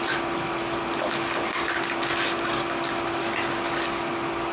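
Paper and plastic packaging of a spare drone propeller packet being handled: scattered crinkles and clicks, the sharpest about one and a half seconds in, over a steady low hum.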